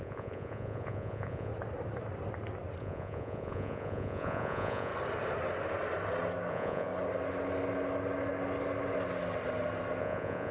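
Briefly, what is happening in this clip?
Fiat-Allis 645B wheel loader's diesel engine running.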